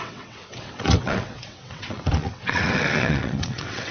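A cardboard shipping box being cut open by hand: two light knocks about one and two seconds in, then about a second of scratchy scraping as the blade works along the box near the end.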